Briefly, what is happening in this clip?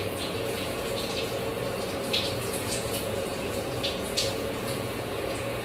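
Water running steadily from a bathtub tap, with short wet squelches and splashes as hands scrub a lathered head of hair.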